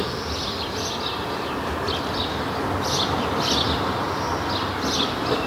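Outdoor ambience: a steady low rumble with small birds chirping again and again over it.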